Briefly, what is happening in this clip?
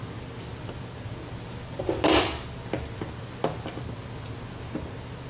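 A few light clicks and a sharp knock.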